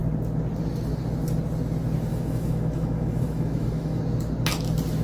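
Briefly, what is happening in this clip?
Kitchen knife working open the foil wrapper of a block of cream cheese, using the blunt back of the blade: faint crinkling with three short sharp clicks.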